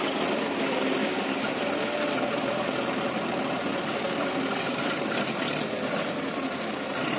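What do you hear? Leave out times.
Diesel engines running steadily together: a John Deere 5045D tractor idling while a JCB backhoe loader works beside it, loading earth into the tractor's trolley.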